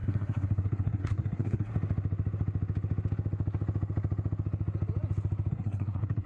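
A Yamaha R15's single-cylinder engine idling steadily with an even, rapid low pulse, holding the same pitch throughout.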